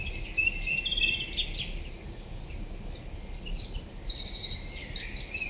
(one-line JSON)
{"title": "Mont-Saint-Guibert, Belgique - Peaceful morning", "date": "2016-03-19 06:05:00", "description": "Early in the morning, a peaceful day begins in Belgium. Birds are singing in the nearby forest.", "latitude": "50.64", "longitude": "4.61", "altitude": "116", "timezone": "Europe/Brussels"}